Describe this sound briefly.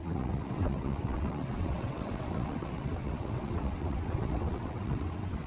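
Atlantic surf breaking and washing up a sandy beach, a steady rushing noise, with wind buffeting the microphone.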